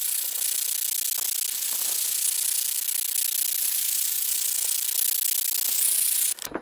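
Hose-fed gas torch running with a steady hiss as its flame chars the boards, cutting off suddenly near the end. A few sharp clicks and knocks follow as it is shut off and laid down on the wood.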